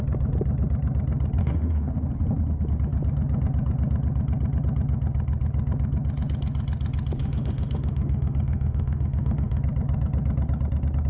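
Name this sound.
motorcycle exhaust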